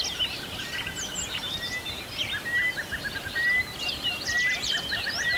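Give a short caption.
Many small birds chirping and twittering together.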